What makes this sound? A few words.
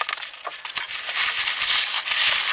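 packaging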